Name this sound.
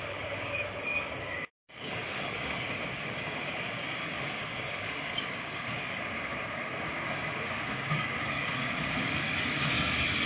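roller coaster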